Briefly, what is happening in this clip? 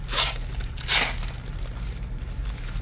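Foil wrapper of a 2021 Legacy football hobby pack being torn open.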